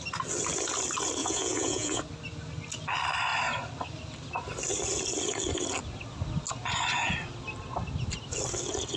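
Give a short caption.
Soup slurped from a spoon several times over, each slurp a short noisy burst. Chickens cluck in between.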